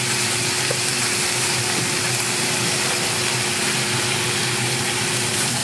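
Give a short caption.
Food frying on a hot griddle.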